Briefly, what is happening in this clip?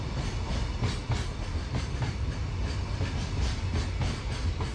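JR Freight container train's wagons rolling past: a steady heavy rumble of wheels on rail with rapid clickety-clack as the wheels cross rail joints.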